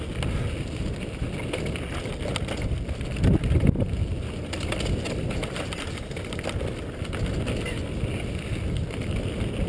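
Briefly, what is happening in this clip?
Mountain bike riding down a gravel forest singletrack, heard from a camera carried on the bike: steady rumble and rattle of tyres on loose stones.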